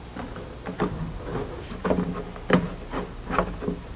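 Rubber sleeve of an Inserta Tee connection being pressed and worked by hand into a cut hole in a polyethylene manhole wall: a run of faint, irregular knocks and clicks of rubber and hands against the plastic, the loudest a quick pair near the end.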